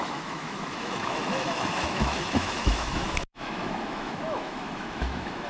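Steady rush of a flowing river, with people wading and splashing in the water and faint distant voices. A few low thumps come about halfway through, and the sound cuts out completely for an instant just after.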